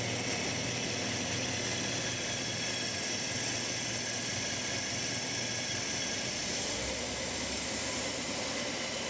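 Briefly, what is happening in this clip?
1957 Pontiac Super Chief's 347 cubic-inch V8 idling steadily with the hood open.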